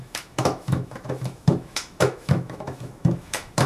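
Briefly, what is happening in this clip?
Hands drumming a quick, even rhythm on a round white plastic container top, with deep fist thumps mixed with sharper palm and knuckle strikes.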